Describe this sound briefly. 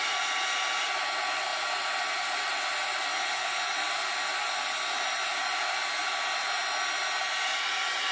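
Hand-held hair dryer blowing steadily on one setting, a rush of air with a thin constant whine, drying wet paint on a canvas.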